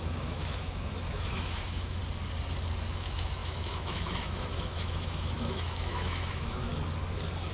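Water spraying steadily from a hose wand onto a fiberglass truck topper shell as it is washed down after sanding, over a steady low hum.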